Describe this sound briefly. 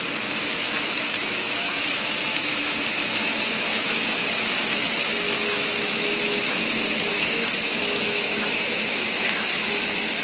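N-scale model freight train led by eight Union Pacific diesel locomotives rolling along the layout track: a steady rattle of small wheels on the rails, with a faint hum now and then from the locomotive motors.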